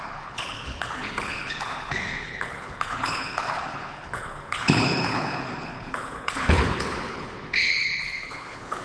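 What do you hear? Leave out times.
Table tennis rally: a string of sharp clicks as the ball is struck by the bats and bounces on the table, heavy topspin strokes answered by long-range chops from a Curl P4 long-pips rubber. A few heavier thuds stand out, along with some short high ringing tones.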